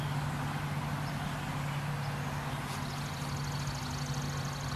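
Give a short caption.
Steady low mechanical hum over outdoor background noise.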